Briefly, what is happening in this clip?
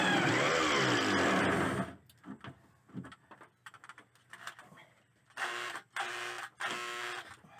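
Corded electric drill boring into a truck bed's sheet metal, with a self-tapping metal screw chucked in as an eighth-inch bit.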